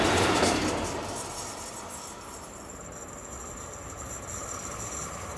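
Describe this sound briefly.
A train approaches and its rumble grows.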